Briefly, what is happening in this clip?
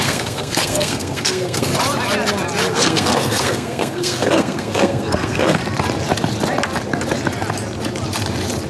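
Brooms and sticks clacking and scraping against each other and the wet pavement in a scrappy broomball scrum, with running footsteps and scattered shouts from the players.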